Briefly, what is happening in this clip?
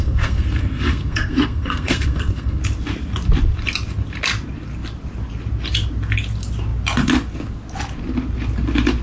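Close-up chewing and crunching of food.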